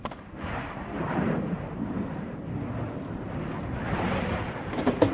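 Skateboard wheels rolling on rough concrete, a rumble that swells and fades, with sharp clacks of the board: a pop and a clack near the start as a kickflip is done, and a quick run of clacks about four and a half seconds in.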